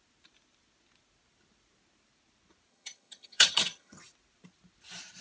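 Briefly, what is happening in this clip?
Rolled dough being cut and handled on a stone worktop.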